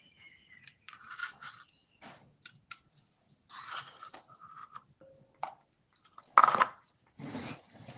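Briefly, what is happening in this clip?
A metal spoon clinking and scraping against stainless steel bowls as wet cat food is dished out, in irregular sharp clinks. Cats eating from the bowls, lapping and chewing the wet food.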